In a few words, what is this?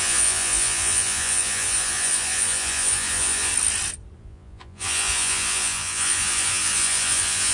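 ratchet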